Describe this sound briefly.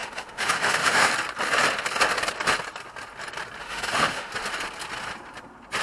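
Close rustling and crinkling, something being handled near the microphone, with crackly clicks.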